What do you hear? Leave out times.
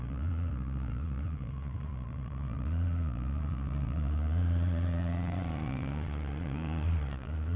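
Triumph Tiger 900 Rally Pro's three-cylinder engine running on the road, the pitch climbing several times as the bike accelerates and dropping back between rises.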